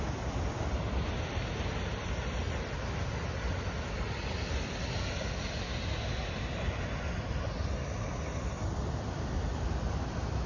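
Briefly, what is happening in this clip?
Steady rush of water pouring over Niagara Falls, a deep, even noise heaviest in the low end.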